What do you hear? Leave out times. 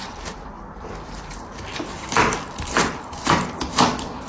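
Chef's knife slicing spring onions on a wooden cutting board.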